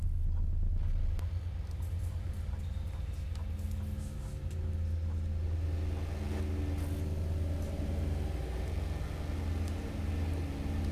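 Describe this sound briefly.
Microwave oven with a steady low electrical hum.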